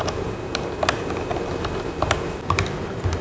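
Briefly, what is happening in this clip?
Typing on the keyboard of an Ultratec text telephone: a run of light, irregularly spaced key clicks.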